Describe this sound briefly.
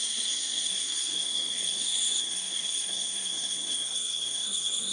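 A chorus of insects in tropical forest.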